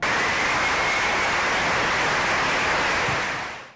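Loud burst of steady static-like hiss that cuts in suddenly and fades out just before the end, with a faint thin whistle running through it.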